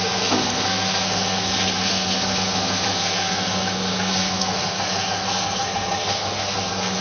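Egg omelette frying in hot oil in a pan: a steady sizzle with fine crackling, over a steady low hum.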